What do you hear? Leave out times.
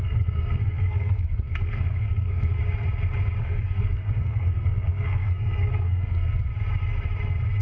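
Steady roar of wind buffeting a bike-mounted camera's microphone, mixed with tyre and road noise from a road bicycle descending at speed.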